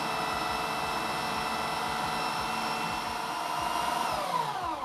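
Food processor running at speed, blending frozen banana and peanut butter, with a steady motor whine. About four seconds in it is switched off and the motor winds down, its pitch falling until it stops near the end.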